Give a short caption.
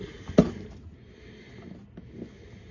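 Wire staples being worked out of holes in a cardboard box.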